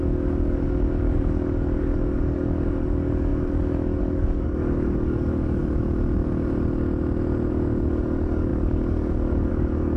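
Honda XLX 250R's single-cylinder four-stroke engine running steadily at cruising speed under way, with wind rumbling on the microphone. About halfway through, the engine note steps up slightly.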